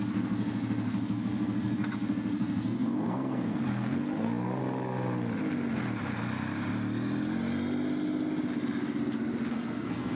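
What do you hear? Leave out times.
Lancia Stratos rally car's V6 engine idling steadily.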